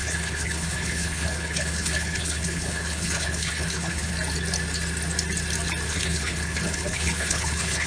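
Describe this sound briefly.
Kitchen tap running in a steady stream onto cupped hands and into a stainless steel sink, with small splashes and drips as a budgerigar bathes under the water. A steady low hum sits underneath.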